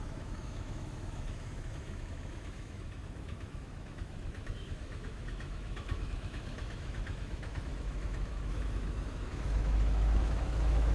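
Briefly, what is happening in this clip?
Street traffic ambience: tuk-tuk and motorcycle engines running and passing.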